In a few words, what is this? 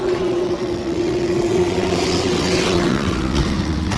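vehicle engine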